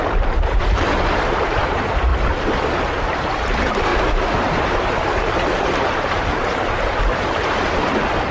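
Waves washing steadily on a stony shore, with occasional low rumbles of wind on the microphone.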